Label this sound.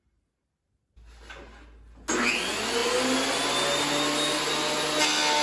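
thickness planer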